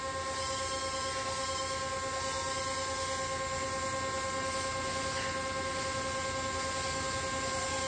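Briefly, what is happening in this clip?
Hydraulic test stand driving a Rexroth A4VG125 variable-displacement axial-piston pump: a steady machine whine made of several held tones.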